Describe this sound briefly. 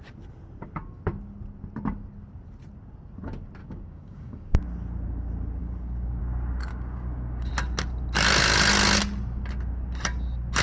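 Cordless impact wrench hammering the wheel's lug nuts tight.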